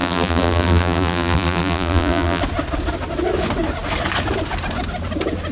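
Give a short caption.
Domestic pigeons cooing in their loft cages.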